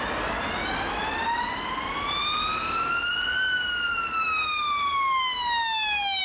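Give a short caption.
Emergency vehicle siren on a slow wail.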